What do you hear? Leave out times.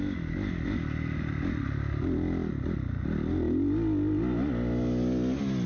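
Honda CRF250 four-stroke single-cylinder dirt bike engine under hard riding, its pitch rising and falling over and over as the rider accelerates, shifts and backs off for corners.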